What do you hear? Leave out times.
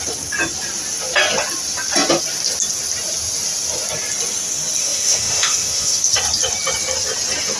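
Okra frying in hot oil in an aluminium pan, a steady sizzle, with a few sharp clinks of a spoon against the pan.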